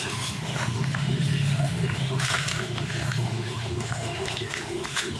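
Plastic packaging rustling and crinkling as a shipping mailer and a zip bag of 8 mm steel ball bearings are handled, with a few sharp crackles, over a steady low hum.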